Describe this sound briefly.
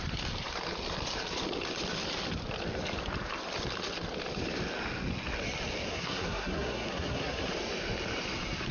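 Mountain bike riding a rough dirt and stone forest trail: tyre rumble with the frame, chain and parts rattling and knocking irregularly over the bumps.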